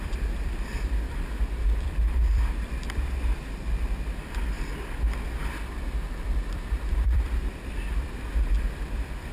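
Low, uneven wind rumble on an action camera's microphone while being towed uphill on a ski drag lift, with faint scattered clicks.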